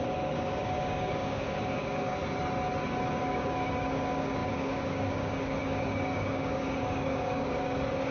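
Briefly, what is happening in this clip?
Steady hum of powered machinery, with several steady tones over a constant noise.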